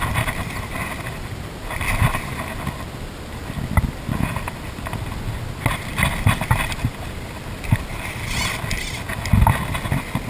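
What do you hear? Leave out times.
Irregular knocks, taps and rustles of gear on a kayak, picked up through the hull-mounted camera.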